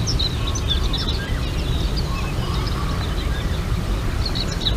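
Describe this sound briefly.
Birds singing and calling over a low, steady outdoor rumble.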